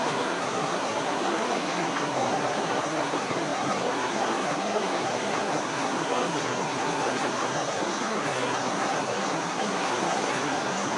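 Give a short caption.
Steady rush of flowing river water, with elephants splashing in it now and then.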